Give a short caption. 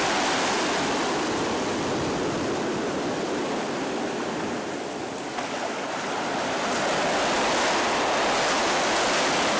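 Surf breaking on a sandy beach, waves washing up and drawing back.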